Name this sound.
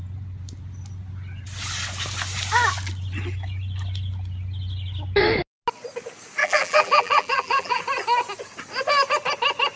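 baby laughter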